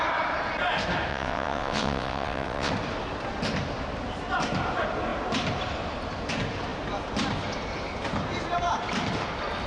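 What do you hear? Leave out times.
Futsal ball being kicked and bouncing on a hard indoor court, with repeated sharp thuds that echo around a sports hall.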